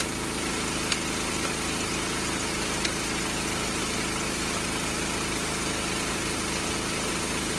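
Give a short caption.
An engine idling steadily, with a few faint taps of a tire iron on a steel wheel rim.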